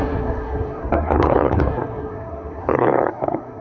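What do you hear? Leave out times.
Aerial firework shells bursting in quick succession: many sharp bangs.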